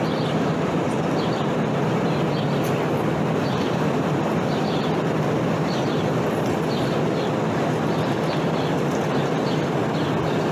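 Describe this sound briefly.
Steady outdoor background rumble with faint, repeated bird chirps.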